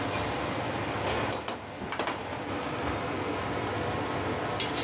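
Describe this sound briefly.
Steady roar of a restaurant kitchen's wok burners and extractor fan, with a low hum underneath and a few short clanks of utensils.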